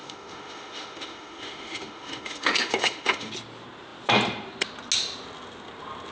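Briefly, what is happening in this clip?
Split firewood logs being picked up and set down on a brick fireplace hearth: a string of separate wooden knocks and clatters.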